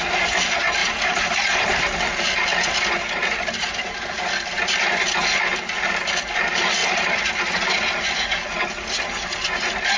Lithuania, Nolenai, the wire in grass
rusty wire hidden in grass. contact microphones recording